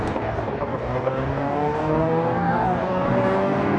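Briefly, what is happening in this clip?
Several performance-car engines running hard on a race track, their notes climbing and dropping as they accelerate, brake and change gear, with more than one car heard at once.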